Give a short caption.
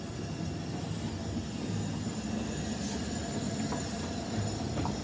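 LMS Fairburn 2-6-4T steam tank locomotive 42073 and its coaches rolling slowly past into the station.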